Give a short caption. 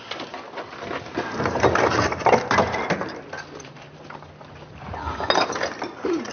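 Scattered scuffs, footsteps and knocks of shoes and hands on rock and loose stones as several people climb down a rock-cut shaft, with small clinks of stones being handled.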